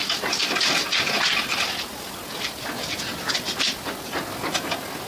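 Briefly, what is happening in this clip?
Irregular light clicks and taps of hands and tools working the wiring and breakers of a miniature circuit breaker (MCB) panel board.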